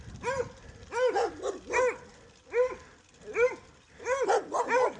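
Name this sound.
dog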